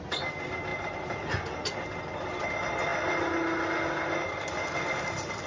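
A few sharp metal clinks as steel hanger plates are handled and set in place, three times in the first two seconds, over steady workshop noise with a high whine that starts with the first clink; a lower drone comes in for about a second midway.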